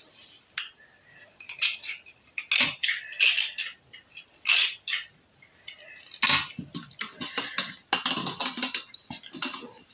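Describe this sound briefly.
A metal blade scraping the wet surface of a black bar in irregular short strokes, with a few sharp clicks of metal, as the white gritty outer layer is scraped off.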